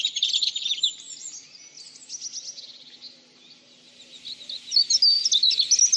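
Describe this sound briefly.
Birds calling: bursts of high-pitched chirps.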